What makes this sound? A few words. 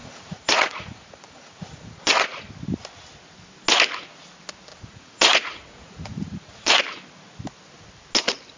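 suppressed pistol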